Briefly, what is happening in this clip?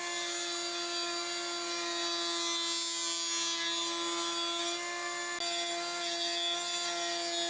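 Small table saw running with a steady motor whine, ripping pine boards.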